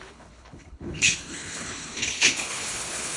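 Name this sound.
shower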